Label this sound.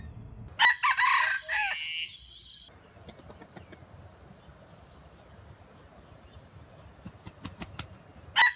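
rooster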